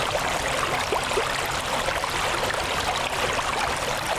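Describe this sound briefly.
Steady rushing noise like running water or rain, even and unchanging, with the deep low end cut away. It is the masking background track of a subliminal recording.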